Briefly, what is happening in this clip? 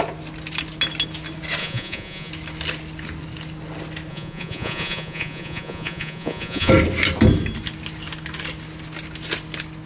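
Metal tools and brake parts being handled during a brake pad change: scattered light clinks and clicks.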